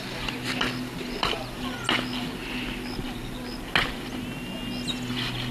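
A blade chopping green maize stalks and leaves on the ground: four short, sharp chops at uneven intervals, the last about a second and a half after the third.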